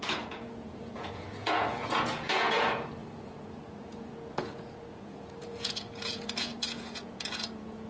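Clanks and knocks of a red fuel can and a vintage Coleman camp stove being handled on a metal-topped table, loudest a few sharp clanks about one and a half to two and a half seconds in. Near the end, a run of lighter clicks and scrapes as the can's brass spout is fitted into the stove's fuel tank filler, ready to fill it with diesel.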